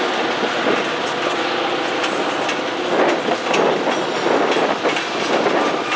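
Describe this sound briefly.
Diesel-electric freight locomotive's engine running as it passes.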